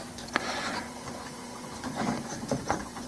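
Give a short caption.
Scattered small clicks, taps and knocks of a sealed 12 V lead-acid battery being handled and seated in a metal UPS battery cartridge, with wire spade connectors pushed onto its terminals.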